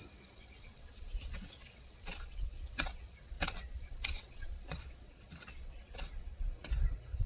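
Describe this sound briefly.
Steady high-pitched insect chorus.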